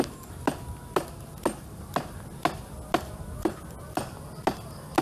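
A tool knocking on wood in a steady rhythm, about two sharp knocks a second.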